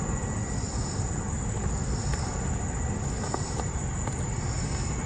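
Insects singing in a steady high drone, with a softer rhythmic pulse about once a second, over a constant low outdoor rumble.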